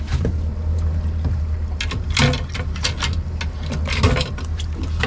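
Water splashing in several quick bursts as a small barracuda thrashes at the surface while it is lowered on the leader to be released, the loudest splash a little past the middle. A steady low hum runs underneath.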